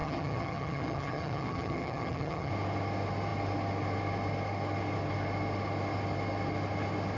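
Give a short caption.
Steady low hum.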